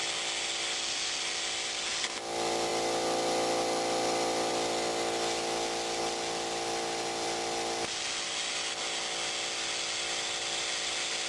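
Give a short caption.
Thermal Dynamics Pakmaster 50XL plasma cutter cutting quarter-inch angle iron.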